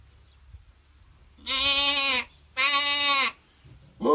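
A man imitating an animal's bleat: two long, steady calls about a second apart, then a short vocal sound near the end.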